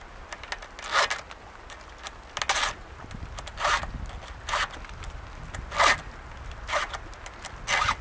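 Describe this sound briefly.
Hand file rasping across the cutting teeth of a Husqvarna 455 Rancher chainsaw chain while it is sharpened.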